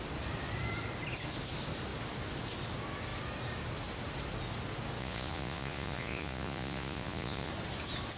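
Short, very high chip notes from a female cit keres (cabean), a small wild songbird, coming in quick clusters and densest near the end. A steady high insect drone runs underneath.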